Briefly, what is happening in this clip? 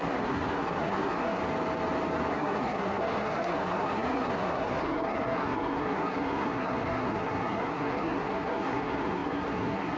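Bullard Cutmaster vertical turret lathe running under power.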